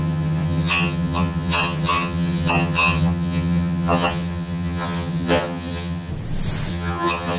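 Metal spoon clinking against a bowl while stirring and pressing down flattened rice (chura) soaked in hot milk. There are about six sharp clinks in the first three seconds, then a few softer ones.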